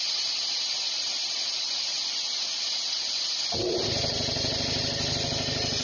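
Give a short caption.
Compressed air hissing loudly out of an air compressor tank's bleed valve as the pressure is let down.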